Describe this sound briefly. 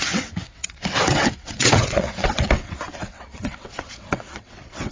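Cardboard cases of glass jam jars being handled and opened.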